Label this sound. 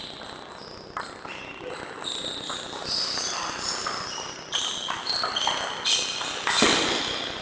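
table tennis ball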